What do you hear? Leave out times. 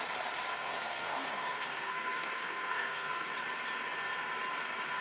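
Handheld hair dryer running steadily: a loud, even hiss with a steady whine from its motor.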